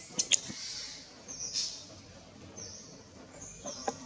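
Infant long-tailed macaque crying with high-pitched squeals: several short sharp squeals in the first second, then thinner drawn-out squeaks.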